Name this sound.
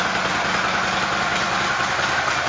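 motorcycle engine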